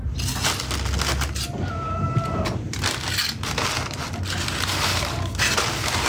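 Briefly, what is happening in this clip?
Parchment paper crinkling and rustling in repeated bursts as pastries are set down on a paper-lined, foil-wrapped baking rack.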